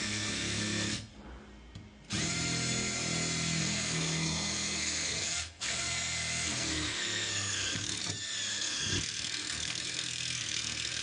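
Small cordless drill running as it bores out through the back of a socket back box into the wall. It runs in a short burst, stops for about a second, then runs steadily for most of the rest, with a brief break about five and a half seconds in. Its pitch sags a little later on as it takes the load.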